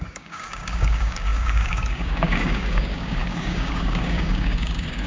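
Mountain bike rolling along a dirt trail, heard through a handlebar-mounted action camera: a steady low rumble of tyres and wind on the microphone begins about half a second in as the bike moves off, with scattered small clicks and rattles from the bike.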